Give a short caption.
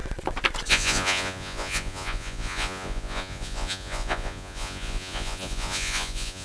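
Pencil scratching across paper in short strokes as words and lines are drawn, with paper rustling as it is moved. A steady low hum sits underneath.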